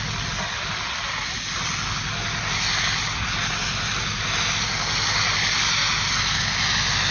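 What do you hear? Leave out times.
Steady hiss of a fire hose's high-pressure water jet spraying onto a concrete pool floor, over the low steady drone of a fire engine's engine running its pump.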